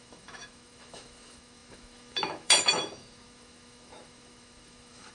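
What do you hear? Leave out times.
Small metal clicks and taps as a steel axle is handled in a milling-machine vise.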